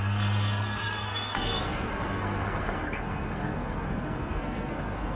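Vivalto double-deck electric commuter train pulling away, a steady low electric hum that fades a little, then cuts off suddenly about one and a half seconds in. After the cut there is only a steady even outdoor hiss.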